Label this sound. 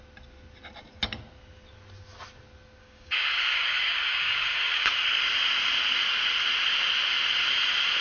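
welding arc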